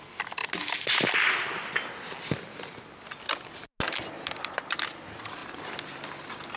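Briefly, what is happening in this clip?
Sharp metallic clicks and clacks of a semi-automatic .22 rifle being handled to clear a stovepipe jam.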